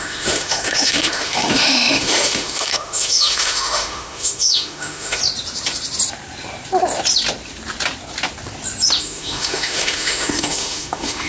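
Small birds chirping on and off, short high calls that fall in pitch, over quiet background. A few light knocks and clicks, the sharpest about one and a half seconds in.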